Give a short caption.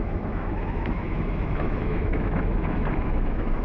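HobbyKing HKM-390 1/8-scale brushless electric RC motorcycles lapping a track: a faint motor whine under a steady rumble of wind on the microphone.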